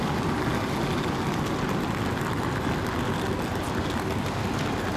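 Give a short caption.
Steady rumble and hiss beside a standing Pendolino electric train at a station platform, with faint footsteps.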